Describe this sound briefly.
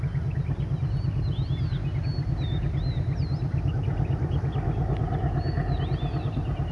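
Low, fast, regular throb of a diesel locomotive engine, growing slightly louder as the train approaches. Birds chirp over it.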